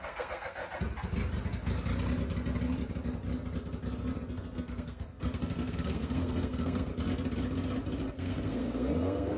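A vehicle engine running loud and rough, stepping up about half a second in, then revving up near the end and dropping back.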